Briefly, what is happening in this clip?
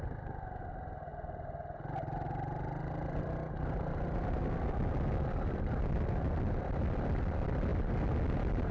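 Sym Wolf 150's single-cylinder four-stroke engine running while the motorcycle is ridden, over heavy rushing wind noise.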